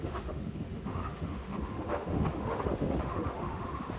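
Wind buffeting the microphone in a steady low rumble, over choppy sea water washing against a rocky shore.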